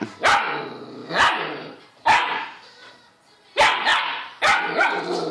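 Husky puppy barking, about eight sharp barks in an uneven series.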